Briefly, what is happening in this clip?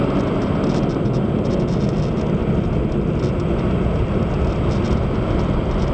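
Steady loud rush of a car wash's air dryer blowers, heard from inside the car as it rolls slowly out of the tunnel exit, with a faint crackle through roughly the first two-thirds.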